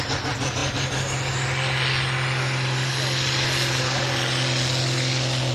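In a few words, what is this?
tractor engine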